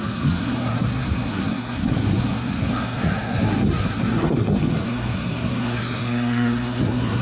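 2008 Goodman packaged heat pump in its defrost cycle: the compressor hums steadily while the outdoor fan stands still. Irregular thumps and rustles ride over the hum, loudest about four and a half seconds in.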